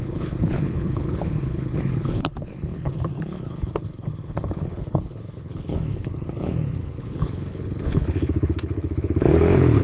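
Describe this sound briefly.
Sport quad's single engine idling steadily.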